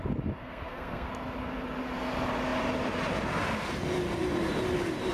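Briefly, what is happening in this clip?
Eurostar high-speed train passing at speed.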